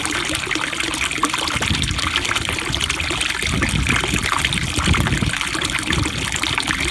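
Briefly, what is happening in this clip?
Water trickling and splashing steadily into a koi pond, from the pond's pipe outlet, with a few short low rumbles now and then.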